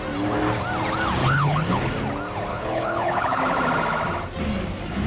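Several police car sirens sounding together in quick rising-and-falling yelps, with a stretch of rapid warbling about three seconds in, over car engines revving.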